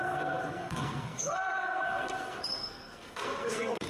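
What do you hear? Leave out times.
Basketball dribbled and bouncing on a gym floor in a large echoing hall.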